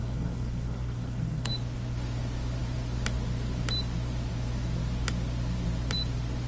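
Lowrance HDS chartplotter giving four short, high key beeps about two seconds apart as its screen and keys are pressed to zoom the map, with several sharp clicks among them, over a steady low hum.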